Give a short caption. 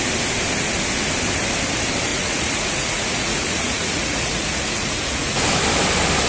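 Waterfall water rushing steadily.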